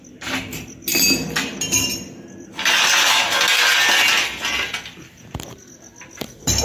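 Metal plumbing tools clinking and knocking against a concrete floor as they are handled and set down, with a louder stretch of scraping noise in the middle. The sound drops out briefly near the end.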